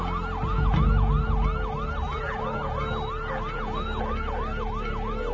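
A siren in fast yelp mode, rising and falling about three and a half times a second, over a low rumble.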